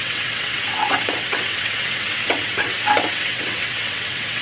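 Steady sizzle of chicken skewers and paneer frying in a pan on a gas stove. Several short scrapes of a metal spatula against the rice pan and bowl are scattered through it as fried rice is spooned out.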